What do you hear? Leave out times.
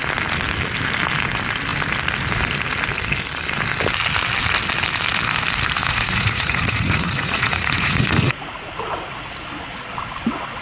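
Chicken wings sizzling on a flat rock heated by a wood fire, with the fire crackling: a steady hiss full of small pops and clicks.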